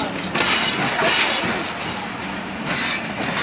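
Passenger coaches of a Pakistan Railways express train rolling slowly past on arrival, a steady rumble of wheels on rail.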